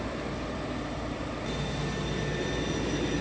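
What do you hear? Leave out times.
Scania R truck's diesel engine idling steadily, heard close up from the open engine bay.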